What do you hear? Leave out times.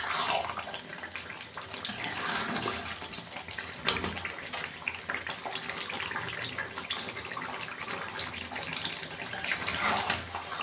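Chicken karahi gravy simmering and sizzling in a karahi (wok), stirred with a metal spatula that scrapes and knocks against the pan now and then.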